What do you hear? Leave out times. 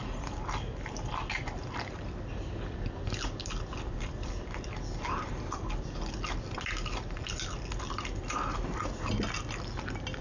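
A person biting into and chewing pizza close to the microphone: crisp crunchy bites and many small wet mouth clicks.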